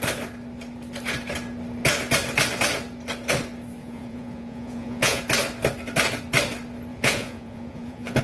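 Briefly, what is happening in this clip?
Typewriter keys struck in quick runs of sharp clicks, broken by short pauses, over a steady low hum.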